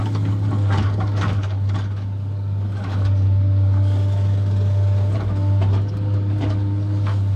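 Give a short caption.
JCB JS 235 HD tracked excavator heard from inside its cab: the diesel engine runs with a steady low hum, and the hydraulics add whining tones that come and go as the boom and bucket move. Scraping knocks from the bucket working the sand break in now and then.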